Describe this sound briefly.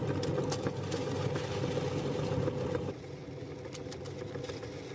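Motor-driven meat grinder running, a steady motor hum under many sharp cracks as the auger crushes crunchy cookies through the cutting plate.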